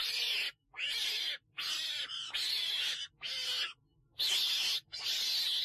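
Recorded calls of the 'chồn đèn', a weasel-like animal, of the kind hunters play back as a lure: about seven harsh, hissing squeals, each half a second to a second long, with short gaps between them.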